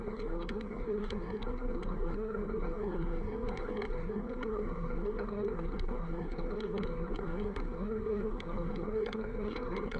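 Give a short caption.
Steady riding noise from a camera on a moving bicycle: rumble of wind and road, with motor traffic on the adjoining avenue and scattered small clicks and rattles.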